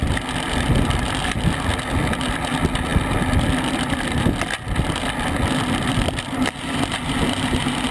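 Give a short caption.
Wind buffeting the microphone of a bicycle-mounted camera at racing speed, about 22 mph, over the rumble of tyres on a concrete road.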